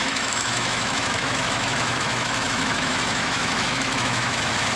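Homemade Pullmax-style power hammer running and rapidly striking a metal strip fed between its dies. It is driven by an electric motor through a belt pulley and a car rear-end gear.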